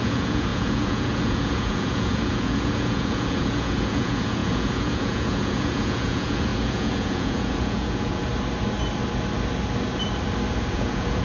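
Haas VF-2 CNC vertical machining center running under power: a steady hum with a few faint constant tones over it.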